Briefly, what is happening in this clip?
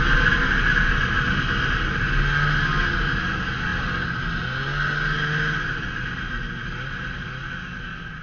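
Vintage race snowmobile engine running hard, its revs rising and falling, under a steady high whine.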